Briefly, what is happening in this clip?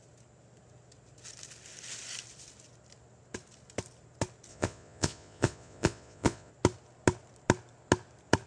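Wooden baton striking the spine of a knife driven into a tough old pine root to split it.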